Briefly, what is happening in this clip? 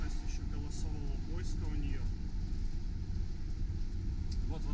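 Steady low road and engine rumble inside the cab of a Pilote G740 motorhome cruising at motorway speed.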